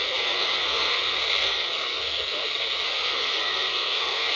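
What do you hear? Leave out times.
Steady FM static hissing from a handheld scanner's speaker, squelch open on 27.780 MHz with no one transmitting.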